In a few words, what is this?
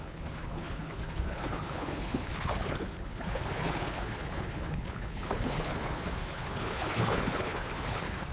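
kayak paddling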